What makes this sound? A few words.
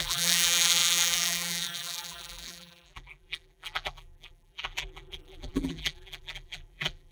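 drill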